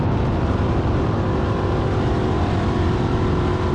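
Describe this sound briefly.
Dirt-track race car's engine at racing speed, heard from inside the cockpit, its revs climbing along the straights and dropping back into the turns, over and over as it laps.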